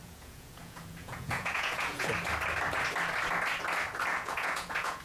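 A small audience applauding in a meeting room. The clapping starts about one and a half seconds in and dies away near the end.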